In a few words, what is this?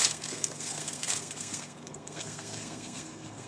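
eating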